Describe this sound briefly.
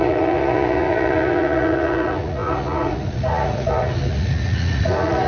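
Amtrak GE P40DC diesel locomotives sounding a multi-chime air horn in the grade-crossing pattern: long, long, short.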